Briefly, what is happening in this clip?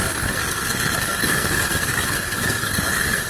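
Suzuki motorcycle being ridden, its engine running steadily under a heavy, even rush of wind noise on the microphone, with gusty buffeting in the low end from a strong crosswind.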